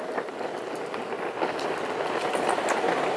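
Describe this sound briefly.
Electric skateboard's wheels rolling over rough, cracked asphalt.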